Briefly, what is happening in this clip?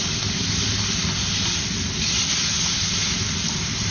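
Chopped wild bird meat sizzling as it is stir-fried in a steel wok, with the utensil scraping and clicking against the pan.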